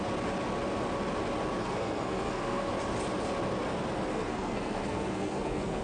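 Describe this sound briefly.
Tatra tram running on its rails, heard on board: a steady rumble of wheels and running gear.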